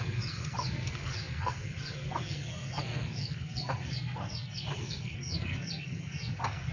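Chickens in the yard: a faint, steady run of short high falling peeps, two or three a second, with a few soft low clucks among them.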